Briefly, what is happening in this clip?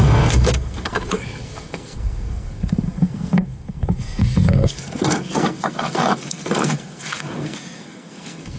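Scattered knocks, clicks and scrapes of hands working at a bus battery box and handling a lead-acid battery in it.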